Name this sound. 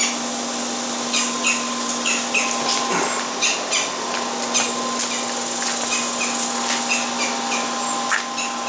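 bird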